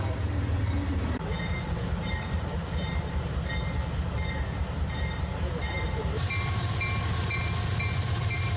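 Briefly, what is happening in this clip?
Diesel freight locomotives running past with a deep engine rumble.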